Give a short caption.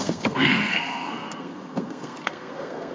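Clicks and handling noise.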